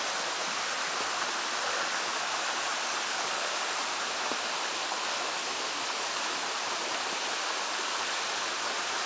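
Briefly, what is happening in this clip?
Steady rush of a rocky mountain stream, an even hiss of running water with a few faint clicks.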